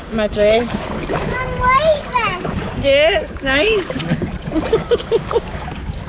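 High-pitched cries of "oh!" and laughter, with a quick run of short repeated yelps a little before the end. Underneath is the wash of choppy water and paddle splashes against a kayak.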